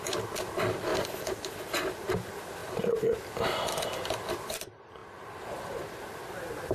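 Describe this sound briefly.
Hex key and small metal hardware clicking, rattling and scraping against the plastic effector of a 3D printer as frame screws are tightened and the carbon fiber arm's ball joint is handled.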